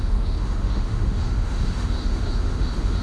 Sound effects > Animals
Bird sound. Record use iPhone 7 Plus smart phone 2025.11.21 14:54